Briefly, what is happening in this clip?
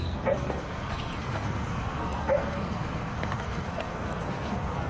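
A dog barking.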